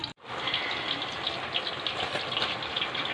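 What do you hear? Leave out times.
Banana slices deep-frying in hot oil in a pot.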